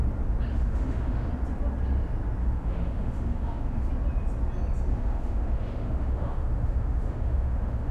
Berlin Bürknerstr., backyard window - Mayday sounds in the yard
sounds of mayday 2015 heard in my backyard
(Sony PCM D50, Primo EM172)